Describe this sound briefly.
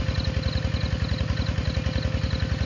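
Engine of a water pump draining a pond, running steadily with a fast, even pulsing beat.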